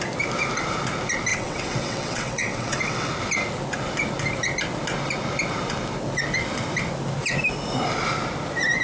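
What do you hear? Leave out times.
Marker tip squeaking on the glass of a lightboard while writing: many short, faint squeaks in quick irregular strokes.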